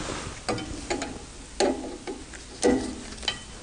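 A few faint metallic clicks and taps of a hex key against the bolts of a pump's shaft coupling as they are tightened, the sharpest about two and a half seconds in, over near-quiet room tone.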